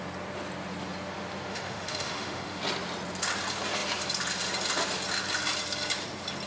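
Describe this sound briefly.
Hydraulic demolition excavator's engine running steadily while its crusher jaws crunch through reinforced concrete balconies and bend metal railings and rebar, with rubble clattering down.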